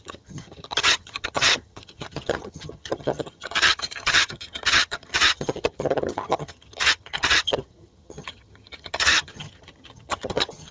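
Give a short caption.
Screws being backed out of a satellite LNB's metal housing with a DeWalt cordless driver: a long run of irregular clicks and scrapes as the bit works the screws and the housing is handled.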